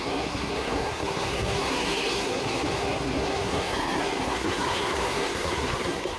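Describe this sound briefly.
Strong, steady wind buffeting the microphone over a stormy sea, with waves breaking and churning against a concrete breakwater. It is one continuous rumbling noise without pauses.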